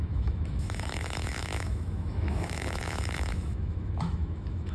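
Two spells of hissing, each about a second long, from a box-mod vape being puffed: air drawn through the firing coil and breathed out. A small click follows about three and a half seconds in.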